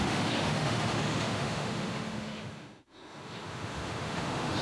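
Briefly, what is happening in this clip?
Outdoor garden ambience: a steady rushing background with scattered short bird chirps.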